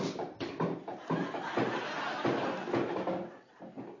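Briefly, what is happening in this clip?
Pool balls clacking against each other on a pool table as hands grope among them.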